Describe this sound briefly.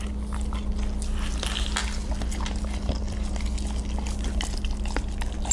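Siberian huskies chewing raw chicken drumsticks: irregular crunching and clicking of bone and meat between their teeth, over a steady low hum.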